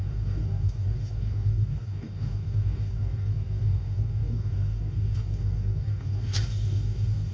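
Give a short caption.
Steady low rumble of the boat's idling outboard motor.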